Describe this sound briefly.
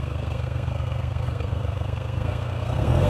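Timberjack 225 cable skidder's diesel engine idling steadily.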